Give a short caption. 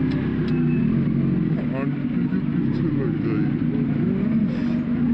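Kawasaki Z900's inline-four engine revved in repeated blips while stopped, its pitch rising and falling with each blip, over voices of a crowd around it.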